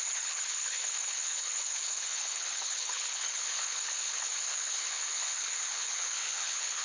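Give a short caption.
Insects chirring in a steady high trill.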